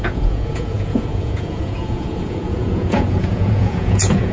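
Low steady hum with a few scattered light clicks and knocks; the firmest knock comes about three seconds in and a sharp high click about a second later.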